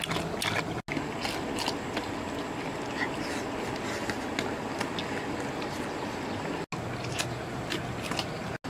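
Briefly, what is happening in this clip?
Dogs chewing and licking fried duck meat off banana leaves: many small, scattered clicks and crunches over a steady background hiss.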